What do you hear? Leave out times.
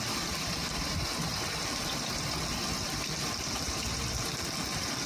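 Water pouring steadily over a gas grill's lid and control panel, splashing and dripping onto the ground below.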